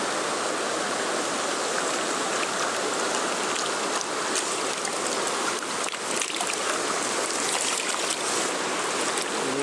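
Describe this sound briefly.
A rocky mountain stream rushing over stones, a steady, unbroken sound of running water close by.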